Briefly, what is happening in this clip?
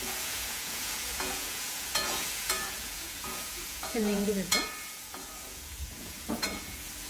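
Coconut pieces and karonda frying in oil in an aluminium kadai with a steady sizzle, while a steel spoon stirs them, clinking and scraping against the pan now and then.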